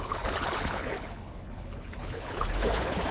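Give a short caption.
Wind buffeting the microphone, with a steady low rumble, over the wash of sea water against rocks.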